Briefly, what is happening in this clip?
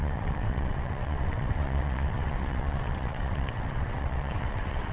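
Steady wind buffeting a bike-mounted action camera's microphone while riding a mountain bike along a gravel path, with the rumble of tyres on gravel underneath.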